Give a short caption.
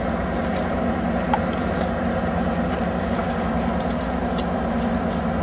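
Fracking well machinery.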